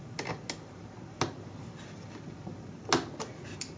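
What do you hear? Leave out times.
Light, irregular clicks and clinks of small steel screwdriver bits being picked out of a precision bit-kit tray and handled, while looking for a small Phillips bit.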